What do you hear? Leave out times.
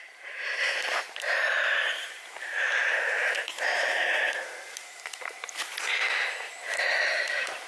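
Footsteps on a dry dirt path: irregular crunches and scuffs throughout, with the walker's breathing.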